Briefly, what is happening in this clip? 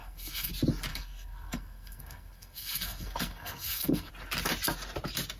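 Tarot cards being drawn from a deck and laid down one by one: a handful of soft card slaps and taps with light rustling of card on card.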